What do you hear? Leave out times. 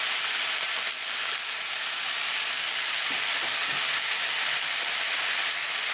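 Chicken and vegetables with sauce sizzling steadily in a frying pan, with a couple of faint clicks.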